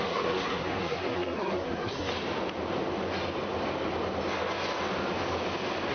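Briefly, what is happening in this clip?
Forge-shop machinery running: a steady, loud rumble over a low hum, with no distinct hammer blows standing out.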